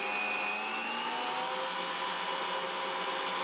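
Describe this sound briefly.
Mito MX100 stand mixer's motor starting up after a few clicks.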